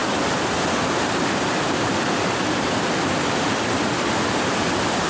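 Mountain stream rushing over rocks: a steady, even roar of white water.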